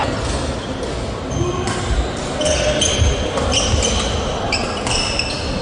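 Court shoes squeaking on a sports-hall floor, many short high squeaks, with dull footfall thuds as badminton players move on court.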